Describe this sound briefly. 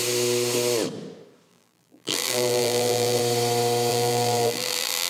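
Makita cordless drill boring pilot holes into a wall through a paper template.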